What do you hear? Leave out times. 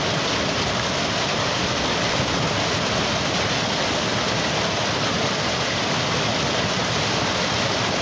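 Mountain creek rushing over boulders, with a small cascade pouring into a pool: a steady, even rush of splashing water.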